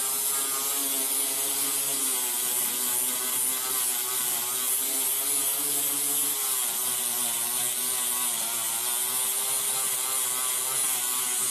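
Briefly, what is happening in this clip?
Chicago Electric angle grinder with a flap disc grinding body filler off a car roof: a steady motor whine that sags and recovers as the disc is pressed, over a loud abrasive hiss.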